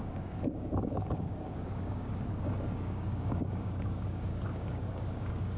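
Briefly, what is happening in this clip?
Water jets from a homemade boat-trailer washdown system spraying up onto the trailer's underside: a steady hiss and spatter with scattered splashes. A steady low hum runs underneath.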